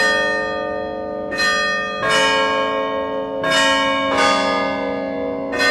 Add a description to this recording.
Ogni giorno, a tutte le ore, come in tutte le Chiese del mondo, suonano le campane.